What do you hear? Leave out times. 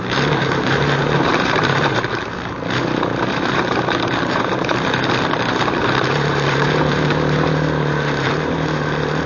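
ATV engine running as the quad drives along a rough trail.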